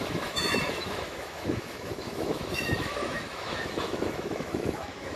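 Coal cars of a BNSF freight train rolling past, their steel wheels rumbling and clattering steadily on the rails. Brief high wheel squeals come about half a second in and again about two and a half seconds in.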